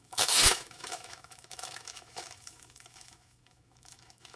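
Clear plastic sleeve crinkling as it is pulled off a photobook by hand. There is one loud rustle about half a second in, then softer crinkles that die away.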